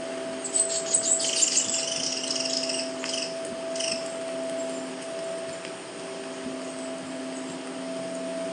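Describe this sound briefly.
Sound-art piece made from field recordings, played back over loudspeakers: a steady hum of several held tones.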